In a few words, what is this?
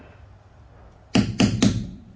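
power drill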